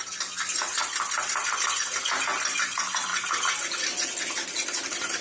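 A metal spoon beating an egg in a ribbed glass bowl, with rapid, steady clinking and scraping against the glass.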